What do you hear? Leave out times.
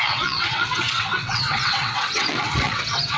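Birds chirping in a run of short, high, falling notes.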